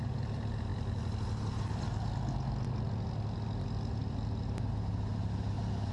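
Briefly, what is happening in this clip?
Car engine idling steadily close by.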